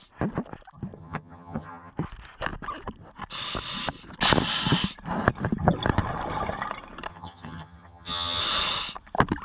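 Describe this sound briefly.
Scuba diver breathing through an open-circuit regulator underwater: long rushes of exhaled bubbles.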